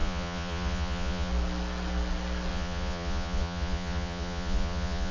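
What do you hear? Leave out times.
Steady electrical mains hum with an even hiss from a wildlife camera's microphone feed, unchanging throughout.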